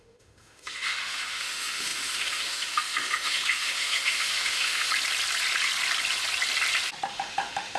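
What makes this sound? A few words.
frying fish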